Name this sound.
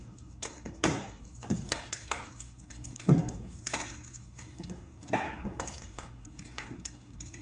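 powder block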